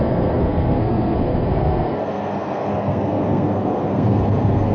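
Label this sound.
storm wind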